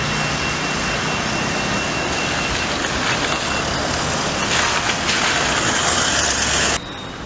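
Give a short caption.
Loud street noise: a motor vehicle's engine running close by over a dense hiss of traffic.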